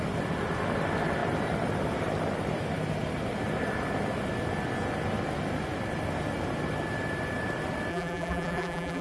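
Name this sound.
aircraft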